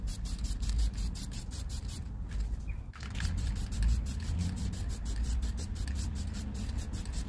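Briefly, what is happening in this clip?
Aerosol spray paint can hissing in long bursts while the first coat of paint goes onto a car's side.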